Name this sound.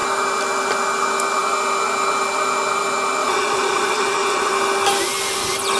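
dust collector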